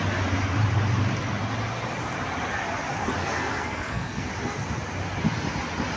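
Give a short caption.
Cars driving past one after another on a city road: steady engine and tyre noise.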